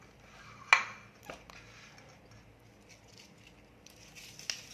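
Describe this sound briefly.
Kitchen knife chopping green onions on a thick wooden chopping board: a few loud knocks first.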